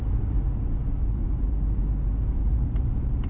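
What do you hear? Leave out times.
Car driving at steady speed, heard from inside the cabin: a steady low rumble of road, tyre and engine noise, with a few faint clicks.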